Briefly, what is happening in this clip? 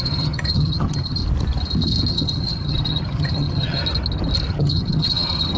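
Steady low rumble of wind on the microphone.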